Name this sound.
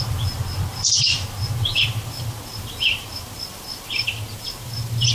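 songbird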